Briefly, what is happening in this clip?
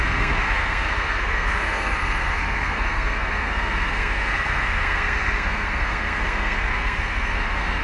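Steady drone of a standing R110 diesel locomotive and its generator power van idling.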